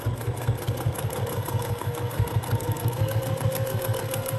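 Home sewing machine stitching steadily at speed during free-motion quilting: a rapid, even needle clatter over the hum and whine of its motor.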